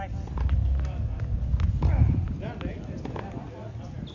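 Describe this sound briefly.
Wind buffeting the microphone in a fluctuating low rumble, the loudest sound, with a few sharp knocks of tennis balls being struck and bouncing on a hard court.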